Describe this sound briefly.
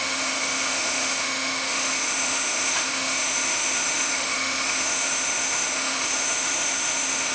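Chinese mini lathe motor starting up after a few faint handling clicks, running steadily with a high whine while a multi-purpose carbide-tipped drill bores into the spinning marble sphere.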